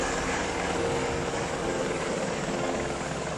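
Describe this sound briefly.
Helicopter flying low and descending to land.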